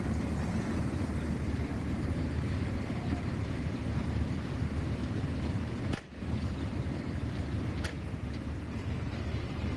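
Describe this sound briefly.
Threshing rig at work: an Avery steam traction engine belted to a threshing machine, running steadily with a loud mechanical noise and a few sharp clicks.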